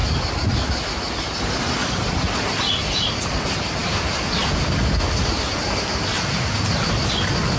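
Outdoor ambience with a steady insect drone and a few short bird chirps, about three seconds in and again near the end, over a low, uneven wind rumble on the microphone.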